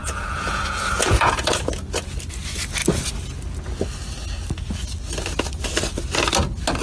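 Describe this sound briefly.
Oil filter wrench and a spin-on Motorcraft FL-1A oil filter being worked loose by hand: scattered metallic clicks and scrapes with a few sharper knocks.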